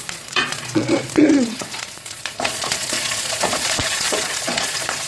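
Sliced garlic and green chillies sizzling in hot oil in a kadhai, with a spatula clicking and scraping against the pan in the first half. From about two and a half seconds in, a steady frying sizzle.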